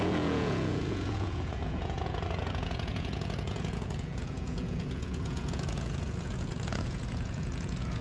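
A vehicle engine is revved, its pitch falling away over the first second, then runs on with a steady low rumble.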